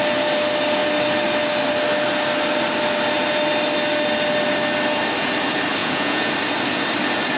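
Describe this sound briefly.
Multi-spindle CNC router running while cutting a board: a steady, loud machine hiss with a high spindle whine.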